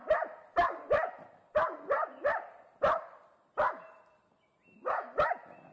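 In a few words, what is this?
dog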